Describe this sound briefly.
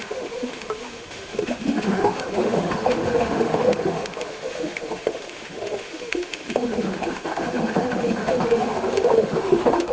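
Scuba diver's exhaled bubbles from the regulator, heard underwater.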